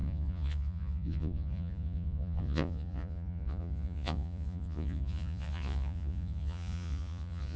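Boat motor running steadily at a low idle, a deep even rumble, with a few sharp knocks on the deck, the clearest about two and about four seconds in.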